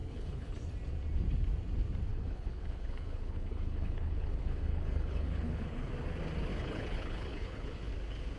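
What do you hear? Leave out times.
Steady wind rumble on a body-worn camera's microphone while cycling along a road.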